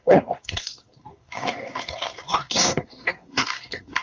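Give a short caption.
Close-miked mukbang eating of spicy cheese pork back ribs: wet chewing, smacking and gnawing of meat, dense and irregular.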